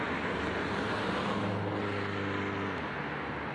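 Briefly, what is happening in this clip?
Diesel suburban railcar running with a low drone through a steady rushing outdoor noise.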